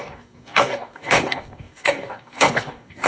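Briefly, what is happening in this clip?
A yellow Labrador retriever eating or drinking from a raised stainless-steel bowl.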